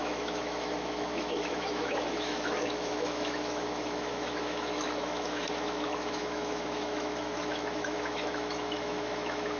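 Aquarium filter running: water steadily trickling and splashing into the tank, over a steady hum.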